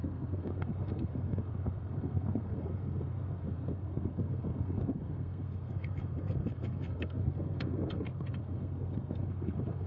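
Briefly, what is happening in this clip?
Steady low rumble of wind and ship noise on an open radar mast at sea, with a few light metallic clicks of a hand wrench working on the radar scanner's pedestal.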